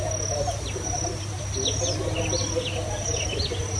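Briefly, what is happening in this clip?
Insects, crickets or cicadas, droning steadily on one high note, with scattered short bird chirps and a low rumble underneath.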